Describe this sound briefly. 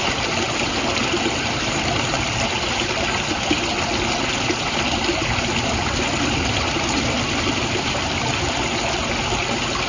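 Water running steadily in a backyard koi pond, with an even flow that does not let up.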